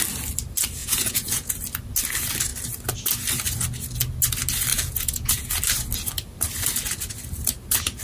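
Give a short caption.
Board-game cards being handled on a tabletop: faint, irregular clicks, taps and papery slides as cards are drawn and set down.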